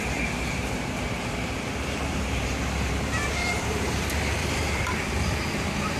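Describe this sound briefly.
Heavy truck's diesel engine running as the tractor-trailer, hauling a triple-deck pig crate, pulls slowly across the lot: a steady low rumble.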